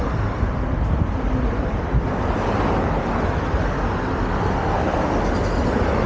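Steady city street traffic noise, with wind rumbling on the microphone.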